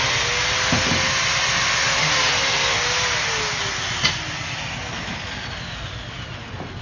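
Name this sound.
machine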